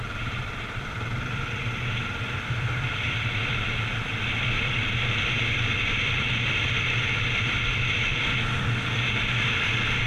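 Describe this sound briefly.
Husqvarna 701 Enduro's single-cylinder engine running steadily under way.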